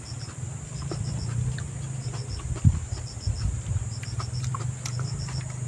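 Eating noises: small clicks and crunches of crab shell being cracked and chewed, with one sharp crack about two and a half seconds in. Behind them are a steady low hum and a high insect chirp that repeats in short groups of three or four pulses about once a second.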